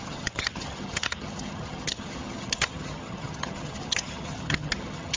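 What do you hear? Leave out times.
Bubble wrap being squeezed and twisted between the fingers: frequent sharp pops at an uneven pace over a continuous crinkling of the plastic.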